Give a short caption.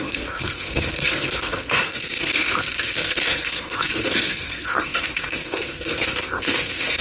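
Shiny metallic foil gift wrap crinkling and tearing as a present is unwrapped, with scattered sharp crackles and clicks.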